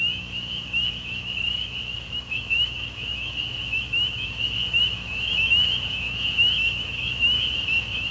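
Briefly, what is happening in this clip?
A dense chorus of frogs calling: many short, high peeps packed at one pitch, with a faint low hum underneath.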